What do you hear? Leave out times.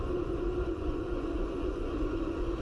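Wind rushing over the action camera's microphone and the hum of a mountain bike's tyres on asphalt during a fast road descent. There is a steady tone that slowly rises and falls as the speed changes.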